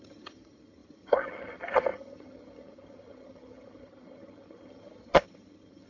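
Police radio: a short, garbled burst of transmission opened and closed by key clicks, then a single sharp click about five seconds in, over a steady low hum.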